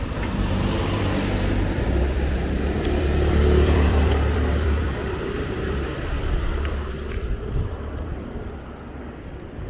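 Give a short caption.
A car passes close by.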